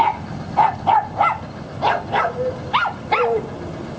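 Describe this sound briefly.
A dog barking repeatedly in quick runs of short barks, with brief pauses between the runs.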